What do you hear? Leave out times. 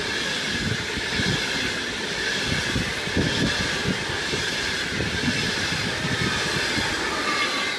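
ETR 460 Frecciabianca tilting electric train passing through at speed. Its wheels squeal on the curve and irregular knocks come from the wheels over rail joints and points.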